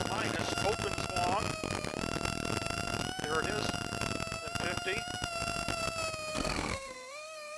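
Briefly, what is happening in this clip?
Plymouth Neon rally car's four-cylinder engine heard from inside the cabin, driven hard.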